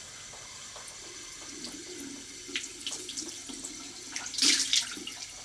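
Water running from a bathroom sink tap into cupped hands, with small splashes. About four and a half seconds in, the loudest moment: a brief splash as the water is brought up to the face.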